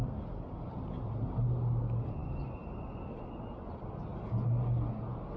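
Downtown street traffic noise: a steady low rumble of vehicles, swelling three times as vehicles pass or pull away, with a faint thin high whine about halfway through.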